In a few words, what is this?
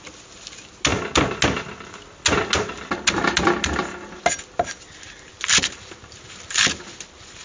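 vegetable chopping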